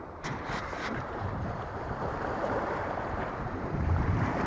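Small sea waves washing over rocks and pebbles at the water's edge, with wind on the microphone. A few sharp clicks about half a second in.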